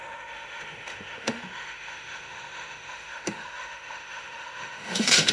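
Small battery motor of a toy washing machine whirring steadily as the drum turns a load of toy cars, with an occasional knock of a car inside. Near the end there is a loud plastic clatter as the door is opened and the cars spill out.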